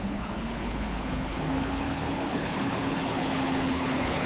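City street traffic: a vehicle engine running close by, a steady hum that steps up slightly in pitch about a second in, over a low rumble.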